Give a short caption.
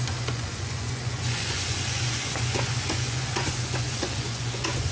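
Raw shell-on prawns sizzling in hot oil with chopped onion, ginger and garlic in a stainless steel frying pan while a spatula stirs them, scraping and tapping against the pan.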